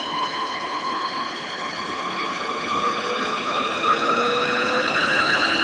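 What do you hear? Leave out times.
A ČD class 380 electric locomotive pulls a night train slowly into the platform, with a high whine made of several tones that glide slowly upward in pitch over a rolling rumble. It grows steadily louder as the train approaches.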